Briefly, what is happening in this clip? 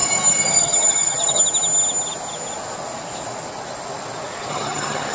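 Insects chirping and trilling in pulsed bursts over a steady high drone, with the faint even noise of a train running along the line across the fields.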